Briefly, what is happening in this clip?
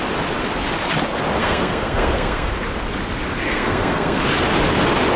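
Ocean surf washing onto a beach, with strong wind buffeting the microphone.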